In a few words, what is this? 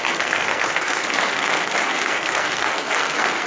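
audience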